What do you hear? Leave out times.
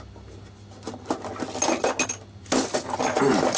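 Small metal objects clinking and rattling in three bouts of sharp clicks, as hardware is rummaged through in search of a fastener.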